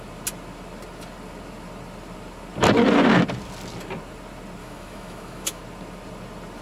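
Pickup truck idling, heard from inside the cab as a steady low hum. There is a short loud noise about three seconds in, and a couple of faint clicks.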